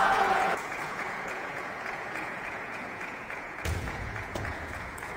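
Spectators applauding in an arena after a table tennis point, fading away over the seconds. A short shout opens it, and a single sharp knock comes about three and a half seconds in.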